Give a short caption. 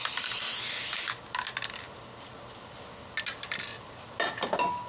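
Aerosol spray paint can (Rust-Oleum American Accents) spraying in long hissing passes, with two short breaks.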